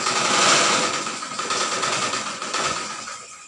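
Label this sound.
sewing machine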